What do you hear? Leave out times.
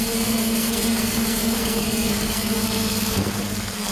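DJI F550 hexacopter's electric motors and propellers, picked up by a camera on the frame, humming at a steady pitch.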